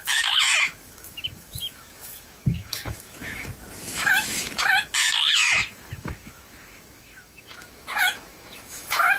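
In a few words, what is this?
bird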